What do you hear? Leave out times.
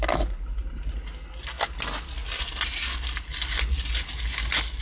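Clear plastic wrapping being torn open and crinkled off a flat-pack wooden model kit, with scattered clicks and rustles of card and paper.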